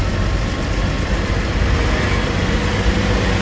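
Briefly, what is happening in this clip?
Bus cabin noise while driving: a steady, loud low rumble of engine and road.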